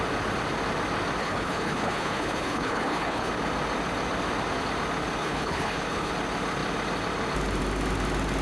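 A parked truck's engine running steadily with a low hum. The sound changes abruptly just after the start and again about seven and a half seconds in, where the low hum grows stronger.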